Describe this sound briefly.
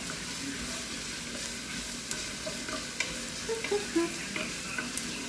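Diced vegetables sautéing in an enamelled pot, a steady sizzle, while a wooden spoon stirs them, with a few light clicks of the spoon against the pot.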